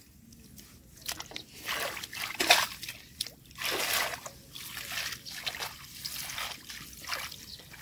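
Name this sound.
water splashing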